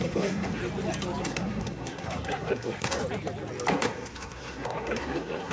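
Indistinct voices talking, with a few sharp knocks in between, the loudest about four seconds in.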